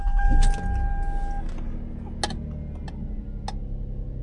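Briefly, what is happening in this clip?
Keys jangling and clicking.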